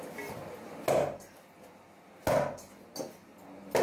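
Yeast dough being punched and pressed by hand into a stainless-steel bowl while it is kneaded: three dull thuds about a second and a half apart.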